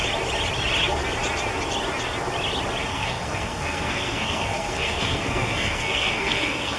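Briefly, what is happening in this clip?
A flock of wild budgerigars chirping and chattering continuously in flight.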